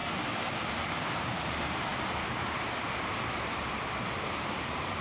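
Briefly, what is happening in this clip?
Small waves breaking and washing over shoreline rocks.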